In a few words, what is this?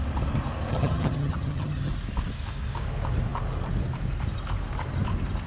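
horse hooves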